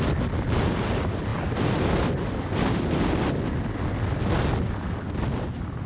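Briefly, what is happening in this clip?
Wind buffeting the camera microphone over the continuous rattle and clatter of a Canyon Torque full-suspension mountain bike bouncing downhill at speed over roots and rocks.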